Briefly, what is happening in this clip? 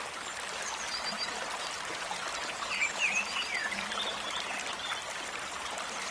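A thin stream of water trickling steadily from a miniature pump spout into a small plastic pond.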